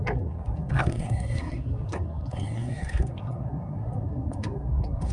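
Steady low wind rumble on the microphone, with a few short, separate clicks and ticks from a spinning reel being wound in while a hooked fish is played.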